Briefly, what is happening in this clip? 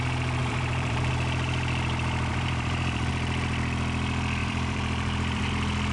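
John Deere 430 lawn tractor's three-cylinder diesel engine idling steadily.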